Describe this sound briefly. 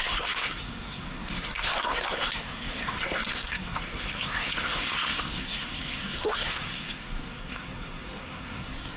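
Water trickling and sloshing in irregular spurts.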